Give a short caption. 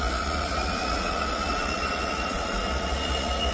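Class 66 diesel freight locomotive, with its EMD two-stroke engine, running as it hauls empty flat wagons away. Wheel squeal rises slowly in pitch over a low rumble.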